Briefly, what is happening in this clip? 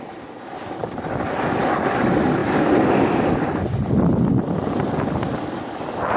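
Snowboard sliding and carving over packed snow, a rushing scrape that rises and falls in level, with wind buffeting the microphone.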